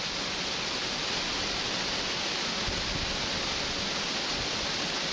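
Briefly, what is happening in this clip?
Running water of a river flowing over rocks, a steady rushing hiss.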